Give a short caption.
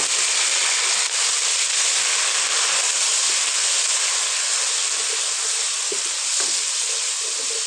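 Chicken stock sizzling in a pot of hot ghee and browned onions, stirred with a wooden spatula that knocks and scrapes against the pot.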